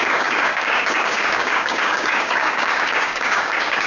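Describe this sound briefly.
Audience applauding: a quiet stretch.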